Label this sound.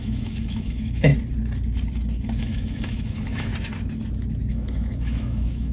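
card handling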